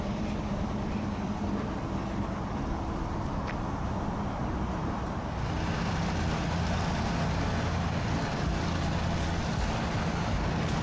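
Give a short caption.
Engine and exhaust of a 1968 Chevrolet Impala with an LS-swapped 6.2-litre V8, running steadily as the car drives past.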